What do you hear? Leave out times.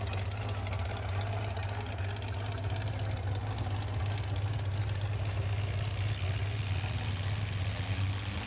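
Massey-Harris 101 pulling tractor's engine idling steadily, hooked up before its pull.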